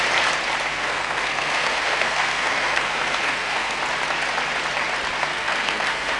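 Large seated audience applauding, a dense, steady clapping that holds at an even level throughout.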